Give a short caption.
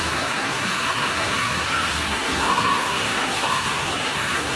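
Very heavy hail falling with rain, a dense, steady hiss and clatter of stones striking the building and ground.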